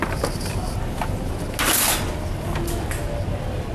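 Light clicks and rattles of shopping-cart and merchandise handling in a store aisle, with one short, loud rustling scrape about two seconds in.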